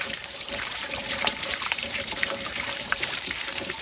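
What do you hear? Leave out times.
Water.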